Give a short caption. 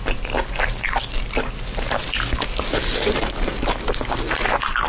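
Close-miked eating sounds: chewing and biting on sea snail meat in chili oil, with many quick irregular clicks and crackles as the snail shells are handled and pried open by hand. A faint steady low hum runs underneath.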